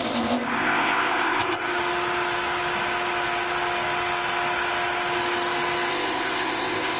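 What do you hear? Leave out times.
Metal lathe running and turning down a metal shaft with a cutting tool: a steady machine whine with the hiss of cutting.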